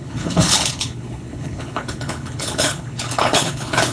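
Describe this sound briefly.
Kitchenware clinking and knocking: a few scattered metal and dish clicks.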